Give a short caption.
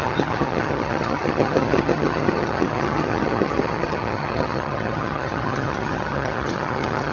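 Axial SCX6 1/6-scale RC rock crawler climbing rock: its electric motor and drivetrain running steadily.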